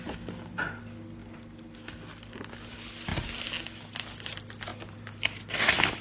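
Pages of a picture book being turned and handled: paper rustling in a few short bursts, the loudest near the end.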